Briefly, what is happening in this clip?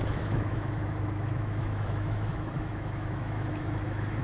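A boat's outboard engine running steadily under way.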